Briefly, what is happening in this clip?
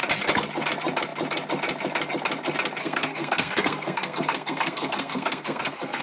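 Jaeger 2 hp hit-and-miss engine running: a steady mechanical clatter while the flywheels spin.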